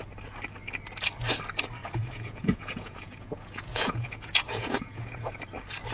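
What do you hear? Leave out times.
Close-up eating sounds: a man slurping boiled dumplings and broth and biting and chewing braised pork belly, wet sucking and smacking noises that come in quick, irregular bursts over a low steady hum.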